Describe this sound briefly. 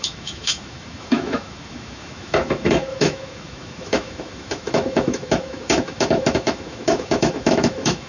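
Hand screwdriver being twisted at a stuck screw.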